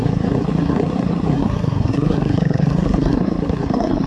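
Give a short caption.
KTM 500 EXC enduro bike's single-cylinder four-stroke engine running under load on a rocky climb. The engine note rises and falls with the throttle.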